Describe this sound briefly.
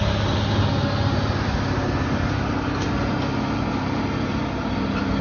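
Heavy dump truck's diesel engine running steadily as it hauls an excavator on a lowboy trailer.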